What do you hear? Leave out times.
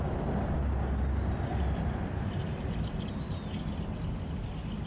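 Dolphin Triton PS pool robot running in the pool: water churning over a steady low motor hum.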